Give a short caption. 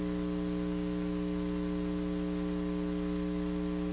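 Steady electrical mains hum in the audio line, a low buzz made of several unchanging tones, with no other sound over it.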